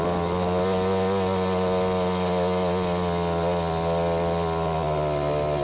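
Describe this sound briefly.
Kawasaki KLX300R dirt bike's single-cylinder four-stroke engine running while ridden, its pitch rising and falling with the throttle.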